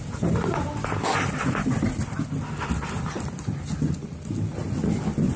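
A golden retriever mix puppy romping and running, its paws thumping and scrabbling in quick, irregular knocks on a mattress and then on the floor.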